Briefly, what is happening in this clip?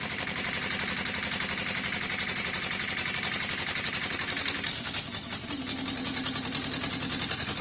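Motor of a powered firewood splitter running steadily.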